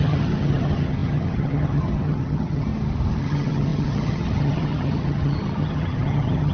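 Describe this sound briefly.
Steady low engine drone that holds an even pitch, with no change in speed.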